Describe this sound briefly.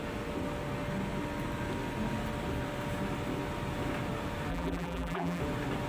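Steady whirring noise of kitchen equipment with a faint steady tone, under soft scraping as red sorghum-flour dough is rubbed across a metal grater board over a pot of boiling water.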